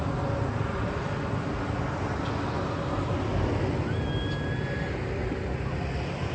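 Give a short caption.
Steady outdoor background rumble, heaviest in the low end.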